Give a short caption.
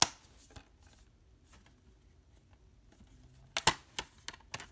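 Metal Blu-ray steelbook case being handled.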